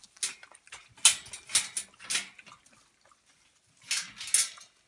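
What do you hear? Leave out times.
Havanese puppies and their mother shuffling over crinkly disposable puppy pads and a paper bag: a run of irregular crinkling and rustling.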